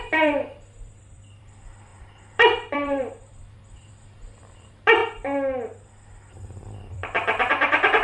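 Tokay gecko calling "to-kek": three loud two-part calls about two and a half seconds apart, each part falling in pitch. Near the end comes a rapid rattle lasting about a second and a half.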